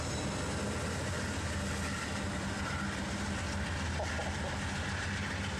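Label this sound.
passenger train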